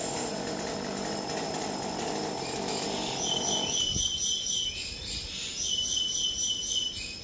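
A chainsaw running steadily, then stopping abruptly a little past halfway. High, rhythmic chirping in short repeated bursts carries on after it.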